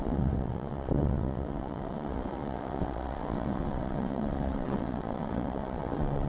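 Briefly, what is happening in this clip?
Water and a rider's body rushing down a fibreglass bowl-and-tube water slide: a continuous rumbling rush of sliding and flowing water, with irregular thumps and splashes as the body knocks against the slide walls.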